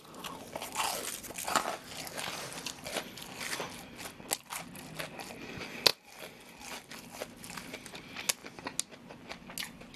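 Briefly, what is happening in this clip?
Close-miked chewing of crispy breaded deep-fried pork cutlet, with many small, sharp crunches of the fried crust and wet chewing between them.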